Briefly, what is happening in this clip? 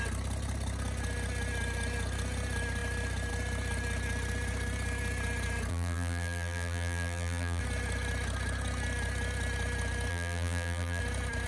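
International 656 tractor's gasoline six-cylinder engine idling steadily just after a cold start in sub-zero weather, with a faint steady whine over the engine note.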